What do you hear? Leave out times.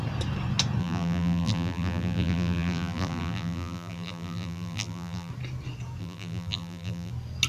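Eating by hand.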